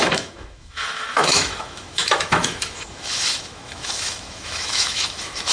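A hand tool clicking sharply a few times as it works on PEX tubing, then several sharp clicks and footsteps through dry leaves, about one step every three-quarters of a second.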